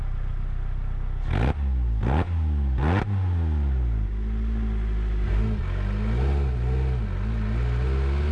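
Supercharged Lotus Exige four-cylinder engine breathing through an aftermarket header exhaust while driving. Three sharp cracks come about one and a half to three seconds in as the revs drop, then the engine runs at low revs and starts to climb in pitch near the end.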